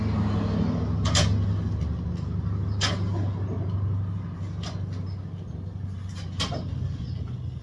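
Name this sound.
breathing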